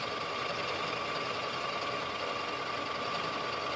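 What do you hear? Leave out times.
Rottler cylinder boring machine running, its boring bar cutting a cylinder in a Chevy small-block V8 block: a steady machine hum with a high whine.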